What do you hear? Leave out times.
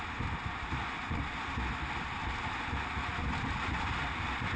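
Mountain bike tyres rumbling over a rough gravel track, with frequent irregular jolts and rattles from the bumps, under steady wind noise on the camera's microphone.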